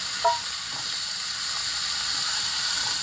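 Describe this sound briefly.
Oil sizzling steadily in a frying pan as potato pieces are dropped in.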